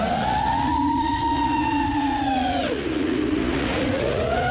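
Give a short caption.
FPV racing quadcopter's brushless motors whining as the throttle changes.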